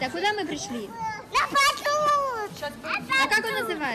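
High-pitched voices of young children babbling and calling out, with a louder, rising-and-falling call about halfway through.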